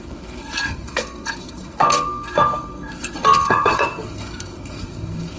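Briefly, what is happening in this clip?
Metal tongs clinking and knocking against a glass blender jar and a skillet as toasted chiles and roasted vegetables are moved into the jar. Irregular clinks, several with a short ringing tone.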